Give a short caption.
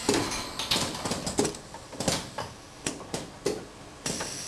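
Automated belt-conveyor production line running: workpiece carriers clatter along the conveyor and knock against stops, with many sharp mechanical clicks. Short hisses of air come and go over a faint steady motor hum.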